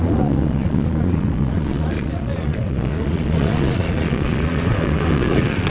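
Dirt bike engine running at low revs while the bike rolls slowly, with a steady high whine above it.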